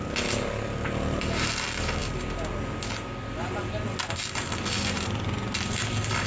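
TIG welding arc on an aluminium motorcycle engine case, struck in several short bursts with pauses between as the filler rod is fed in; the welder is a beginner still learning the argon setting and technique.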